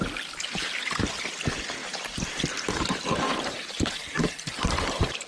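Footsteps climbing over rock and loose slate, boots knocking and scraping on stone at an uneven pace, with a steady low hiss underneath.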